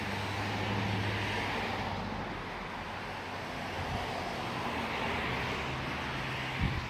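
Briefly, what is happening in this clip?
Highway traffic passing close by: a steady rush of tyres and engines that swells and fades as cars go by, over a low engine hum.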